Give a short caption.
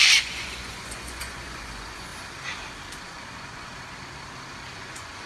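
Sulphur-crested cockatoos screeching.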